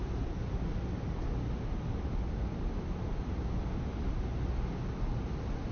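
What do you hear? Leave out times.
Steady city street ambience: a continuous low roar of traffic mixed with wind noise on the microphone.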